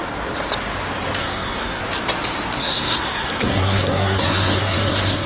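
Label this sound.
air conditioner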